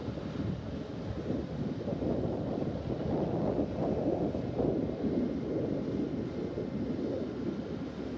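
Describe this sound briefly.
Engine of an International garbage truck with a Heil Durapack 5000 body running as the truck rolls slowly closer, growing gradually louder. Gusts of wind buffet the microphone throughout.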